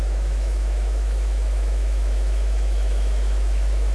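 Steady low electrical hum, the kind of mains hum picked up through a sound system or broadcast feed, under a faint hiss of background noise.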